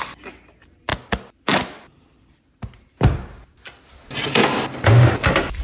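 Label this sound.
handling sounds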